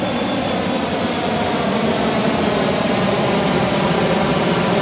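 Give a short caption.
Jet airliner climbing out after takeoff and passing overhead.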